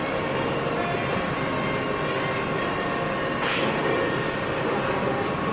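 Budd Universal Transit Vehicle subway train standing at the platform, its onboard equipment giving a steady hum with several held tones. A short hiss about three and a half seconds in.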